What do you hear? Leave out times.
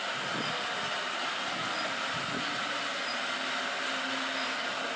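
Steady, even whooshing noise of running machinery.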